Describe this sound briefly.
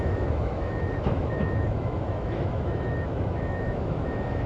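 Airbus A320 jet engines on the landing rollout, a steady roar that eases as the airliner slows.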